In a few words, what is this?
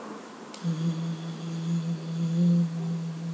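drone tone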